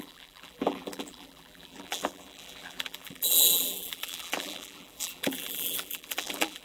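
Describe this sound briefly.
Glass jars clinking and knocking as they are handled and set down on a wooden table, with dried corn kernels and other grains rattling inside them in a series of short rattling rushes.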